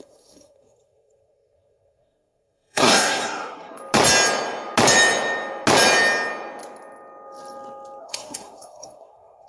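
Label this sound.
pistol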